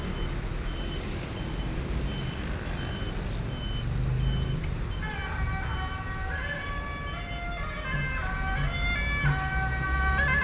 Beitou - Intersection
Traffic Noise, Traditional FestivalsSony, PCM D50 + Soundman OKM II